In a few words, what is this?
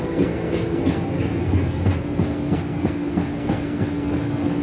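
train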